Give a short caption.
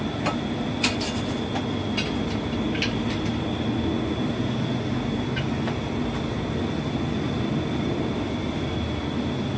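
A metal spatula and a wire skimmer clink and scrape against a wok while fried sweet potato is lifted out, over a steady low cooking hum with a faint thin whine.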